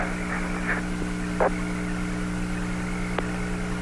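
Steady electrical hum and faint static on the Apollo air-to-ground radio channel between transmissions, with a short blip at the start, another about one and a half seconds in, and a sharp click about three and a half seconds in.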